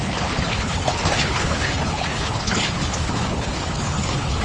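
Steady wind rumbling on the microphone, with water washing against the rocks of the shoreline.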